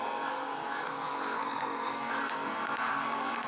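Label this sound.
electrical hum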